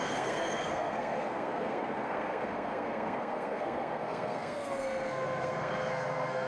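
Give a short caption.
InterCity 125 High Speed Train (HST) diesel power car approaching and passing at speed.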